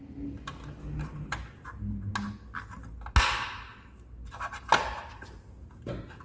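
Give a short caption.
Belt cover being handled and fitted onto an industrial sewing machine head: scattered light clicks and scrapes.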